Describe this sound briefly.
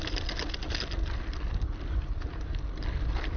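Wind buffeting the microphone over the rolling noise of a gravel bike's 650b Terravail Rutland tyres on a dirt trail, crackling with loose grit and small knocks.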